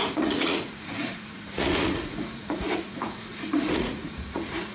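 Thin wooden rolling pin knocking and rolling on a round wooden board as flatbread dough is rolled out and turned: an uneven run of wooden knocks and clicks, the loudest about two seconds in.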